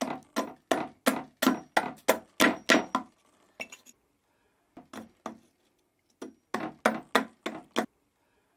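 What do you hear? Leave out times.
Small hatchet chopping and shaving a beech-wood rake tooth against a wooden block.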